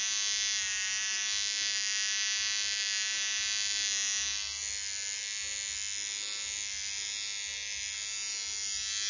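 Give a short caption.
Electric hair trimmer with an attachment fitted, buzzing steadily as it trims ear hair, its tone wavering slightly now and then.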